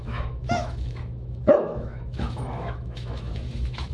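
Siberian husky giving short, playful barks and yips, about four in all, the loudest a little under two seconds in.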